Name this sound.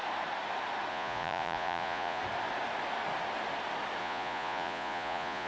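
crowd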